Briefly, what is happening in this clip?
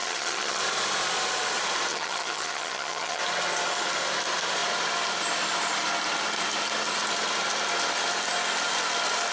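Farm tractor engine running steadily under load while it drives a Kobashi 3 m drive harrow puddling a flooded rice paddy. It makes an even drone with a few steady whining tones in it.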